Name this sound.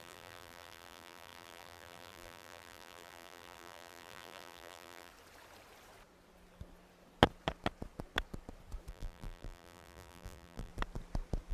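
stream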